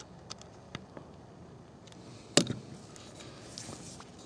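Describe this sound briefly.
Small, scattered clicks and scrapes of a screwdriver turning and seating the steel stock screws on a .22 rifle.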